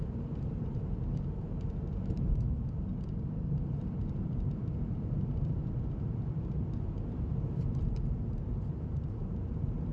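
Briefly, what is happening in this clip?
Steady low rumble of a car driving, engine and tyres on the road, heard from inside the car's cabin.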